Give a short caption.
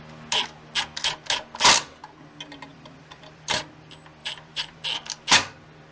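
Hand ratchet clicking in short, irregular runs as it snugs up the oil pump mounting bolts on a Dodge 417 stroker V8.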